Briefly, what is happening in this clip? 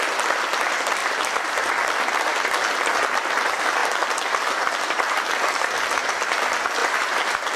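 A large audience applauding steadily: many hands clapping at once in a dense, even patter.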